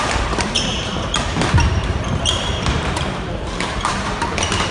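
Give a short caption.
Badminton doubles rally: sharp racket strikes on the shuttlecock and footfalls on a wooden court, with short high squeaks of court shoes, a few times.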